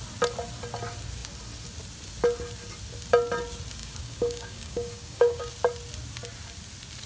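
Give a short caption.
A metal spatula clinks and scrapes against a steel wok as chicken is stirred into fried lemongrass.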